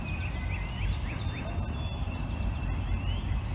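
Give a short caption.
Wild turkey tom gobbling from its roost.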